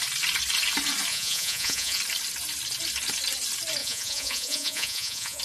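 Bay leaves, green chillies and whole spices sizzling in hot oil in a large metal pot, with a metal spoon scraping and ticking against the pot as they are stirred. A faint wavering pitched sound comes in about halfway through.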